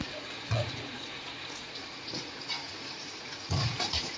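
Steady hiss of heavy rain, with two sharp slaps of a volleyball being hit, just under a second in and again near the end, followed by a couple of lighter knocks.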